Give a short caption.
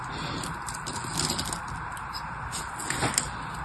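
A knife blade carving a hard bar of soap: irregular crisp crackles and snaps as chips break off and fall.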